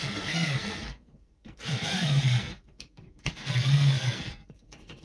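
Cordless screwdriver running in three bursts of about a second each, its motor pitch wavering within each burst.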